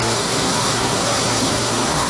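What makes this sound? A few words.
propeller aircraft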